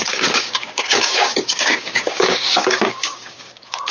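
Cardboard box flaps and paper packaging rustling and crinkling as a boxed kit is unpacked by hand, with scattered small knocks of the contents against the box. A denser rustle starts about three and a half seconds in.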